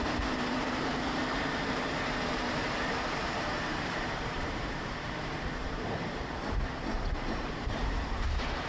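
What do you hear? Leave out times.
Side-street traffic ambience.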